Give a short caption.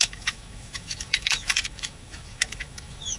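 Irregular small clicks and light scraping as a thin metal blade pries along the seam of a plastic hearing-aid case.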